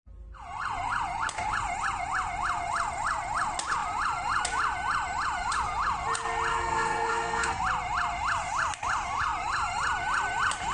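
Emergency vehicle sirens: a fast yelp repeating about three times a second with a slower wail rising and falling over it. A brief steady low tone sounds about halfway through.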